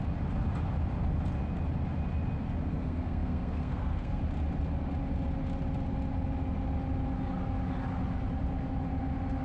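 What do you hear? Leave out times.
Scania K270UB bus's rear-mounted five-cylinder diesel engine running under way, heard from inside the passenger saloon: a steady low drone mixed with road and tyre noise.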